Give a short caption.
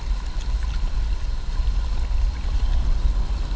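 Flowing river water washing and trickling around an inflatable kayak, with a steady low rumble underneath and a few faint ticks.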